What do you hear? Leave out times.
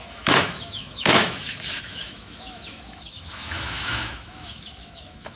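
Heavy cleaver chopping raw meat and bone on a wooden stump chopping block.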